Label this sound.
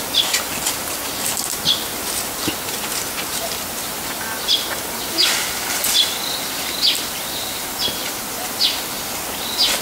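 bird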